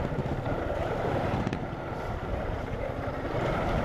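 Small motorcycle engine running steadily while riding, with wind on the microphone.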